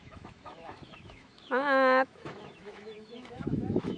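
A chicken gives one short, loud call, about half a second long, about two seconds in, over faint background voices.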